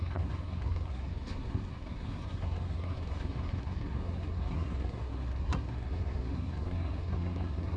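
Outboard motor on a sailboat's stern idling steadily, with a couple of sharp knocks over it.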